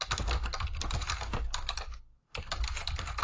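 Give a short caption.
Typing on a computer keyboard: quick runs of keystrokes.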